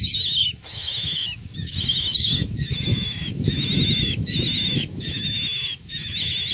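A young myna calling over and over from inside a cloth bag: harsh, wavering cries, about one a second. The cloth bag rustles underneath as it is handled.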